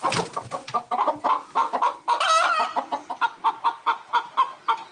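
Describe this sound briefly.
Domestic chickens clucking in a rapid, steady chatter, with a few higher calls mixed in.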